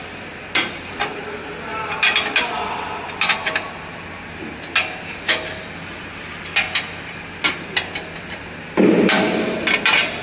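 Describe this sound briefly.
Sharp metal clinks and taps, a dozen or so spread unevenly, from hex keys and hands working the bolts of a stainless steel tube-feeding guide on a flow wrapping machine.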